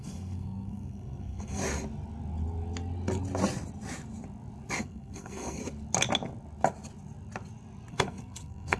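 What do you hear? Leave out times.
Painted wooden nesting-doll shells being handled.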